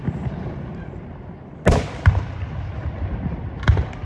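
Aerial firework shells bursting overhead: a loud boom about two seconds in, a smaller one just after it, and another loud boom near the end, each trailing off in an echoing rumble.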